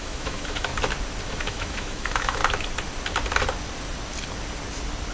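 Computer keyboard keys clicking in a few short bursts of typing, with one separate key press near the end.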